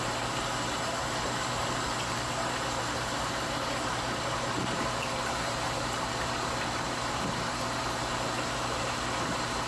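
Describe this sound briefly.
Steady hum and hiss of running aquarium equipment.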